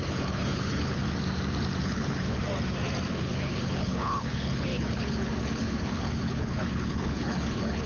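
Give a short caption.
Douglas DC-3's twin radial piston engines running at low taxi power, a steady low drone, with indistinct crowd voices over it.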